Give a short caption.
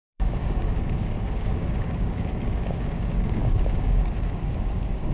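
Steady low rumble of a car driving on a wet road, heard inside the cabin.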